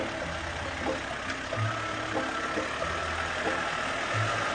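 Toyota Land Cruiser jeep's engine running at low speed as the vehicle crawls over a rough, stony track.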